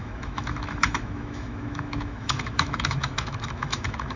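Typing on a computer keyboard: irregular keystrokes, some in quick runs.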